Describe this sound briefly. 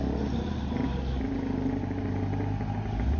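Heavy diesel trucks labouring up a steep, wet hairpin climb: a deep engine drone that swells and fades several times, mixed with motorcycle engines and general road traffic.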